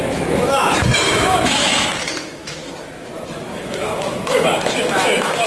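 Weight plates on a Rolling Thunder grip handle dropped back onto the floor: a single heavy thud about half a second in, with shouting voices around it.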